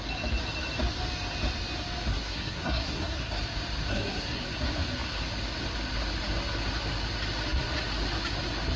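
Steady low rumbling noise, even throughout, with no clear single event.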